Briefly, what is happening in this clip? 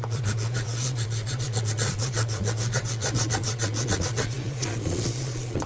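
Pencil crayon scratching back and forth on paper in quick, even shading strokes, with a steady low hum underneath.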